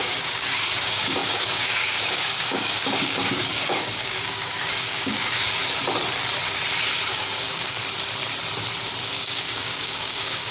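Prawns, onion and tomato sizzling in a frying pan while a wooden spatula stirs them, with scattered scrapes and taps of the spatula against the pan over the first half or so.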